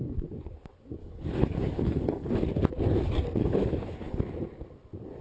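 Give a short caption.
Water rushing and churning over an underwater camera as it is swept through the water.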